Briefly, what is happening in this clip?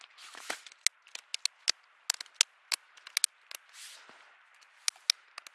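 Snowshoes being strapped on.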